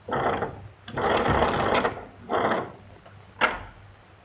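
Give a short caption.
Wall-mounted magneto crank telephone being hand-cranked to ring the operator: a rattling whir of the crank and bells in several bursts.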